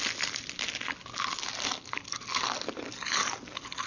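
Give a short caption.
Close-miked biting and chewing of crispy-coated fried chicken: rapid sharp crunches with wet chewing between them.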